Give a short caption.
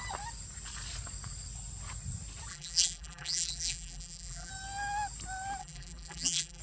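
Macaques calling.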